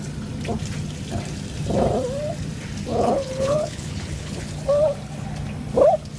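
Small wet dog whining in short cries that rise and fall in pitch, several of them, protesting its bath.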